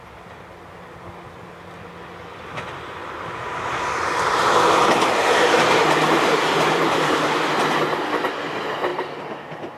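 Chichibu Railway electric commuter train passing close by: wheels rumbling and clattering over the rail joints, rising from about three seconds in, loudest for a few seconds, then fading as it goes away.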